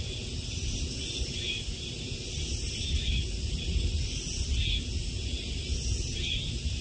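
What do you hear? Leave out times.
Summer insect chorus in forest: a high-pitched buzzing that pulses in a fast, even rhythm, with a low rumble underneath.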